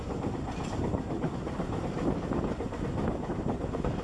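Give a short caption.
A 2 ft 3 in narrow-gauge steam train heard from an open carriage window: the carriage rumbles steadily along the track, with irregular clicks as the wheels run over rail joints.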